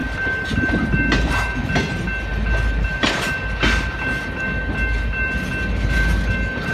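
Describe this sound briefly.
Grand Canyon Railway stainless-steel passenger cars rolling slowly through a grade crossing as the train pulls into the station.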